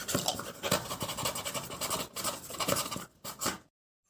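Snap-off utility knife blade slicing through corrugated cardboard: a continuous rasping scratch of many short strokes that stops about three and a half seconds in.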